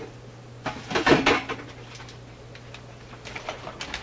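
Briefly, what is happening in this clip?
Close-up handling noise of a plastic-jacketed power cord being worked into a strain-relief knot against the radio chassis: a run of small clicks, taps, scrapes and rustles.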